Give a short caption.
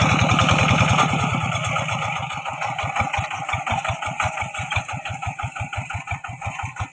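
Quick two-wheel hand tractor's single-cylinder diesel engine running under load as its cage wheels pull through a wet paddy, cutting furrows.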